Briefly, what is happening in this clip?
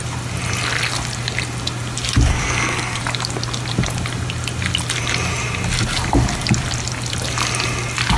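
Wooden spoon stirring a thick mix of browned ground beef, sausage and melted cheese in an enamel-lined cast iron pot: soft wet squishing, with a few sharp clicks where the spoon knocks the pot.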